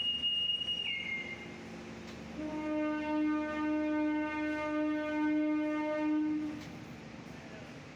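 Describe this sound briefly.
A short high whistle.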